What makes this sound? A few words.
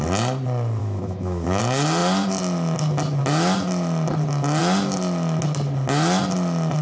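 car exhaust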